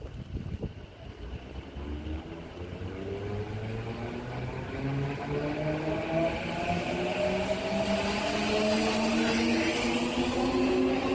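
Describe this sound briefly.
JR East E233 series 2000-subseries electric commuter train pulling away and accelerating past.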